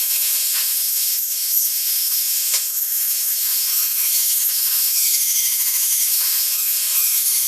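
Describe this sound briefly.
Handheld angle grinder grinding the edge of a steel flat bar, a loud whine that dips and wavers as the disc bites, cutting quickly into the steel.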